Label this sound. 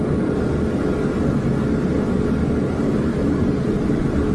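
machine hum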